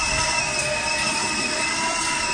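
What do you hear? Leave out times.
Child's battery-powered ride-on toy motorcycle running with a steady high whine of several pitches that wavers slightly.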